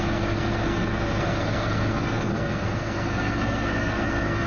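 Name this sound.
road roller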